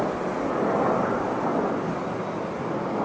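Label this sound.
jet aircraft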